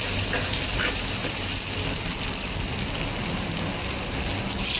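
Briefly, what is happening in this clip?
Badjia fritters deep-frying in hot oil in an aluminium frying pan.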